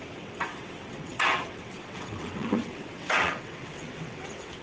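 A few sharp knocks or blows, the two loudest about two seconds apart with fainter ones between them, over a steady background noise.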